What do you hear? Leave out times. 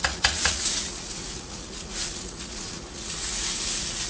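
Disposable plastic gloves rustling while a wooden skewer is drawn through thick soap batter in a loaf mold to swirl the top.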